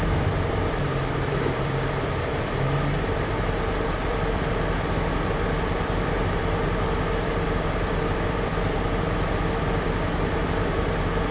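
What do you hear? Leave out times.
Keio Bus city bus under way, heard from inside the cabin: the diesel engine runs steadily under road rumble.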